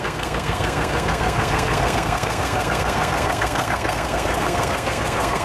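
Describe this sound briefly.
Antique farm tractor engines running at low speed as tractors, among them a red Farmall, drive slowly past.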